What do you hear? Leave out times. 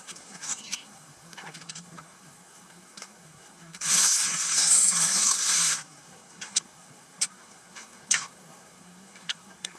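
Power drill run in short bursts, drilling out a hole in an aluminum motor mount to take a bigger bolt; four bursts.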